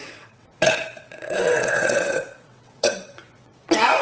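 A long, loud burp starting about a second in and lasting nearly two seconds, followed by a brief short sound just after three seconds.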